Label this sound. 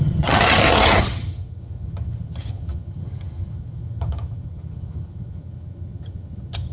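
impact wrench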